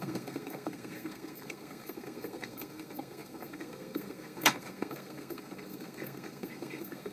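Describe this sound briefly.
A plastic exercise wheel spinning with a faint, steady patter as a flying squirrel runs on it.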